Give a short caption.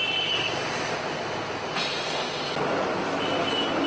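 City bus running, heard from inside the passenger cabin.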